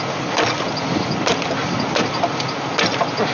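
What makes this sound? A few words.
faucet fittings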